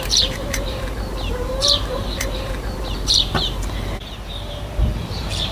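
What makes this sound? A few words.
cow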